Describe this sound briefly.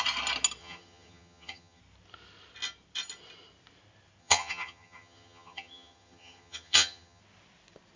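Metal parts clinking: steel turbo clamp plates and bolts being picked up and set against the cast aluminium compressor housing of a Garrett GTX3582 turbocharger.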